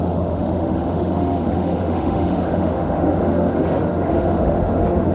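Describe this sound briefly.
Kubota rice combine harvester running steadily while harvesting, its engine and threshing machinery making a constant low mechanical noise.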